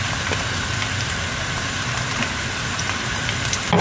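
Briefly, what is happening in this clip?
Freshly added chopped onions sizzling in hot cooking oil with a steady fine crackle.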